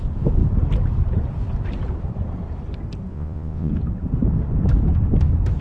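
Wind buffeting the microphone with a low, uneven rumble, over water lapping against a small boat's hull, with a few light clicks.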